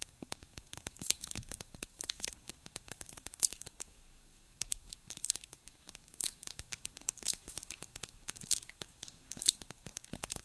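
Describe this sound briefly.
Close-miked ASMR mouth sounds.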